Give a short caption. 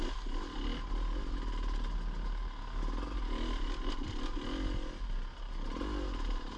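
Dirt bike engine running under a rider on rough single track, heard from a rider-worn camera, the revs swelling and easing. There is clatter and scraping from the bike over the ground, and a few sharp knocks.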